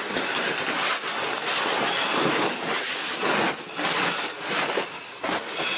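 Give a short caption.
Irregular rustling and swishing of a fabric sheet and crib bedding being handled and fitted, with occasional soft knocks.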